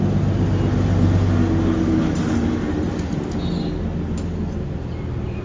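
A steady low hum, with a few light metallic clicks and scrapes as a steel bar is shifted in a steel jig, the sharpest click about two seconds in.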